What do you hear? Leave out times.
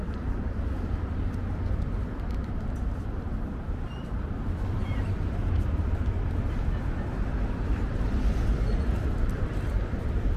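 Busy city street ambience.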